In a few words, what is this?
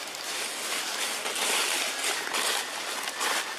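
leaf rustling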